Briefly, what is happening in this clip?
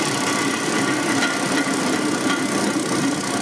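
Small engine of a motorised railcart running steadily as the cart rolls along the rails, a continuous even drone.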